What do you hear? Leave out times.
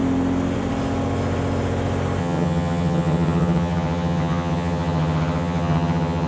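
A 5.9L Cummins turbo-diesel making a pull on a chassis dyno.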